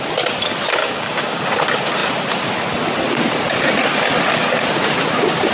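A string of irregular sharp clicks and knocks over a faint hiss, the loudest about a second in.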